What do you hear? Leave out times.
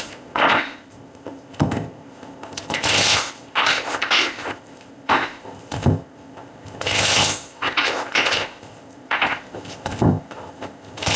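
A deck of tarot cards being shuffled by hand.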